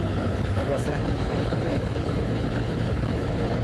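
Hero Splendor Plus XTEC motorcycle's small single-cylinder engine running steadily at cruising speed, under wind and road noise on the microphone.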